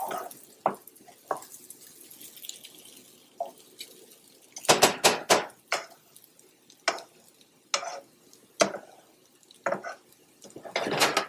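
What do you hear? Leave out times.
Wooden spoon scraping and tapping against a pan as dry rice and diced vegetables are stirred and toasted. The scrapes come irregularly.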